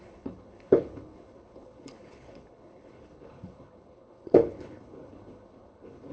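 Steel locking pliers being released and handled on a tabletop: a few sharp metal clicks and clacks, the loudest nearly four and a half seconds in.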